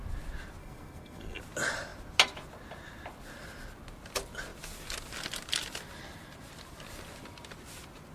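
Hands working at an oil filter tucked behind the exhaust manifold, trying to screw it on by hand: scattered light knocks and clicks with some rustling, the sharpest click about two seconds in.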